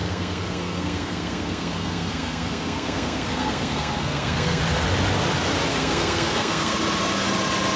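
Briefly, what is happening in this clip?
Large diesel mining machines running: a loaded Komatsu haul truck and a Komatsu WA600 wheel loader working, with the engine note shifting up and down.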